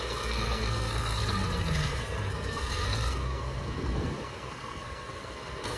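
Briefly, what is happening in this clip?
Heavy diesel engines running, from a Komatsu D60P crawler bulldozer and trucks.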